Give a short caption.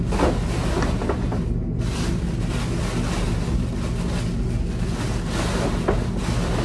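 Tissue paper and a gift bag rustling and crinkling irregularly as a plush toy is pushed into the bag and the tissue is arranged on top.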